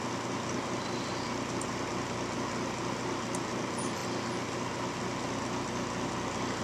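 Steady indoor room noise: an even hiss with a low hum under it, like a fan or heater running, and a few faint ticks.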